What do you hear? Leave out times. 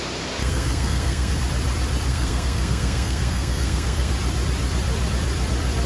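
Steady rushing water, as through an open lock paddle, with a diesel engine idling faintly underneath.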